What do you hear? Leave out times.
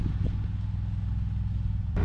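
Can-Am XMR ATV engine running steadily with a low, even note.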